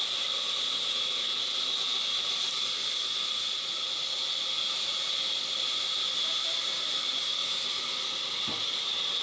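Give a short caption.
Large sawmill band saw running and cutting a log, a loud steady high whine over hiss.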